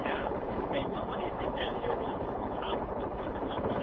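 Adventure motorcycle running at a steady cruise on a gravel road, its engine blending with wind and road noise into an even rumble.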